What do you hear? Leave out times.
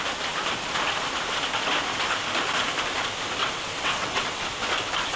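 Steady heavy rain falling on a tin roof and on leafy trees, a continuous hiss dotted with countless small ticks of individual drops.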